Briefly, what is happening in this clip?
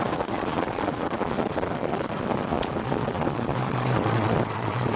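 A BMW E34 race car's engine heard from inside the stripped cabin, running hard at racing speed. Its pitch climbs as the car accelerates and breaks off at gear changes, over steady wind and tyre noise.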